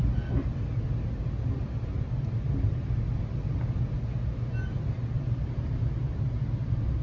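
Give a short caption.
Interior noise of a moving FrontRunner commuter rail car: a steady low rumble with occasional clicks and knocks from the wheels on the track.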